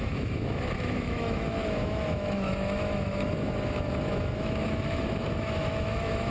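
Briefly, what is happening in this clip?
Minisprint race car's engine heard from on board at racing speed on a dirt oval.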